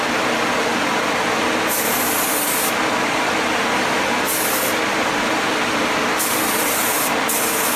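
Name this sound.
spray gun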